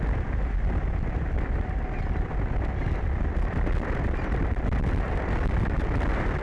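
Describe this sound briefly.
Strong wind buffeting an exposed microphone: a loud, steady, deep rumbling roar that never lets up.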